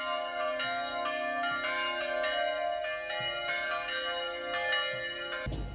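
A peal of church bells rung in quick succession, several pitches struck over and over and ringing on into each other. About five and a half seconds in, the bells cut off abruptly and give way to outdoor noise with a low rumble.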